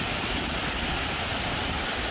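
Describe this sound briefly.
Steady rush of flowing mountain-stream water, an even hiss with no let-up.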